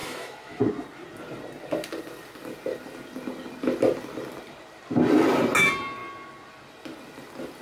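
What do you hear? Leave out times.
A metal spoon knocking and scraping in a stainless-steel conical sieve as watermelon juice is poured through it.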